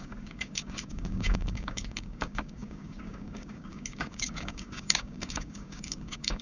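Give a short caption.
Light, irregular clicks and scrapes of a hand tool working old battery adhesive strips off the inside of a 2017 MacBook Pro's aluminium case.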